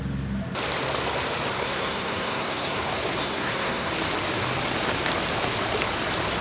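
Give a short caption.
Muddy floodwater rushing and churning over rocks.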